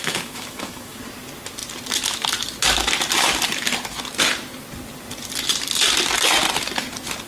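Foil wrappers of 2020 Panini Select baseball card packs crinkling and tearing as they are handled and ripped open. The sound comes in three or four bursts of crackle, with a sharp snap a little under three seconds in.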